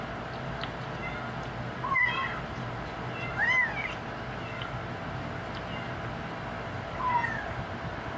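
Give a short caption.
Five-week-old kitten mewing as it eats dry cat kibble: about seven short, high mews spread out, some bending up and down in pitch, the kitten's 'talking' while eating.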